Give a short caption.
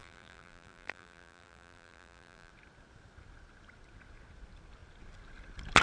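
Shallow sea surf sloshing and splashing against a camera at the waterline, with muffled churning and bubbling while it is under water.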